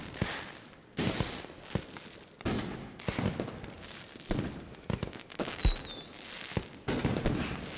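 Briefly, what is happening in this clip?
Fireworks display.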